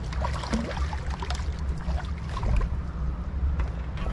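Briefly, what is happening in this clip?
Small creek water running and babbling, full of small splashes over a steady low rumble.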